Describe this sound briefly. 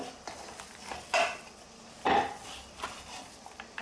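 Hands kneading millet-flour and vegetable dough in a stainless steel bowl: rustling and pressing.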